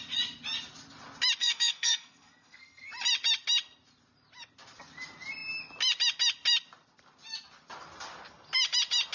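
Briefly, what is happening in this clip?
Derbyan parakeet calling loudly in short bursts, each a rapid run of repeated notes.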